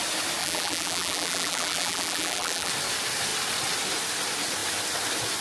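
Waterfall pouring onto rocks and a shallow pool: a steady rushing hiss of falling water that gets a little louder just after the start.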